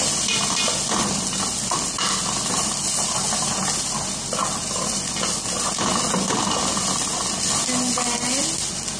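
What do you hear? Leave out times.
Chopped onions with ginger-garlic paste sizzling in hot oil in an aluminium pot, stirred with a wooden spoon that scrapes and taps against the pot. A steady hiss runs under frequent short clicks from the spoon.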